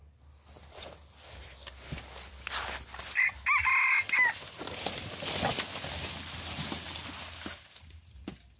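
A rooster crows once, loudly, about three seconds in, the call ending in a falling note. A hiss of background noise rises and falls around it.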